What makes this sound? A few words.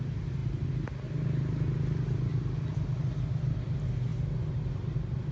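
engine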